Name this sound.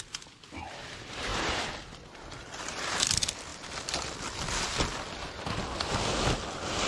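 rustling foliage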